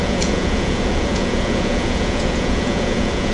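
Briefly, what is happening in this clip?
Electric dog grooming clippers running with a steady buzz as they trim the fur around a cocker spaniel's rear, with a few faint ticks.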